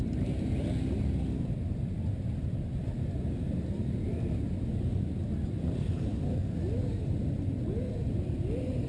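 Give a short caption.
Motorcycle engines running under a loud, dense rumble.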